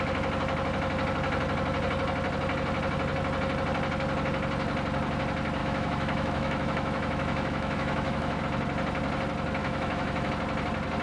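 Small wooden canal boat's engine running steadily with the boat under way, a fast even chugging at a constant pace.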